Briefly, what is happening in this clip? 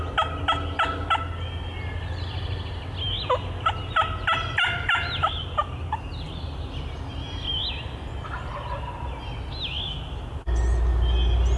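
Turkey yelping.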